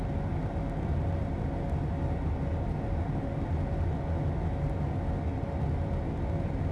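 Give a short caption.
Steady cabin noise of a jet airliner in flight: engine and airflow noise heard from a window seat over the wing, heaviest in the low end, with a thin steady whine held on one note running through it.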